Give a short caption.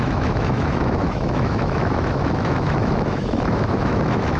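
Steady wind rushing over the microphone of a motorcycle at road speed, with the bike's engine and tyre noise underneath.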